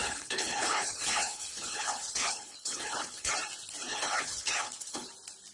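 Metal spoon stirring and scraping cashews, raisins, pistachios and dates frying in ghee in a metal kadai, with a light sizzle. The strokes come about two a second and die away near the end.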